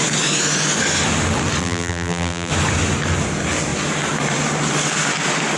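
Ice hockey skates scraping and gliding on the rink ice, with a few faint stick or puck clicks, over a steady low hum.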